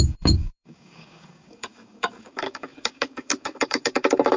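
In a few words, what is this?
knocks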